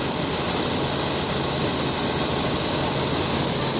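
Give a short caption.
Helicopter engine and rotor noise heard from inside the cabin in flight: a loud, steady drone with a constant low hum underneath.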